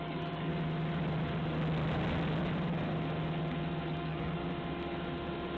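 Industrial paper shredder running with its feed conveyor belt: a loud, steady mechanical drone with a low hum, a little louder about a half to two and a half seconds in, as paper is carried into the grinder.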